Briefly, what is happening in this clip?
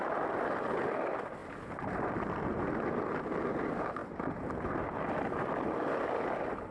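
Skiing downhill: ski edges scraping and carving on groomed snow, with wind on the helmet-mounted microphone.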